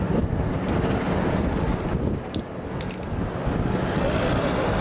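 Wind buffeting the microphone over the low running noise of a moving open-top bus and city street traffic.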